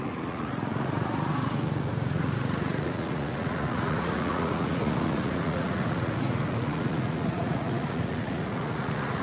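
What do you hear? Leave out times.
Steady background rumble with a hiss over it, swelling and easing slowly, of the kind road traffic makes.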